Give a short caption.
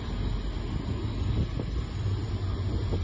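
High-pressure water spray from a car wash wand hitting a car's doors, window and wheel: a steady hiss and spatter with no let-up.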